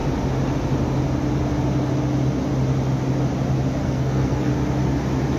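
Steady drone of running industrial machinery: a constant low hum over an even wash of noise, with no breaks.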